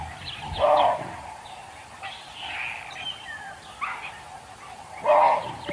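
Birds chirping and whistling in short calls, with a lower, louder call twice: about a second in and again near the end.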